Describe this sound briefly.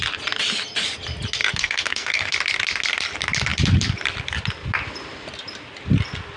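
Aerosol spray paint can spraying: long stretches of hiss broken by many short sputtering bursts, with a few low rumbles among them.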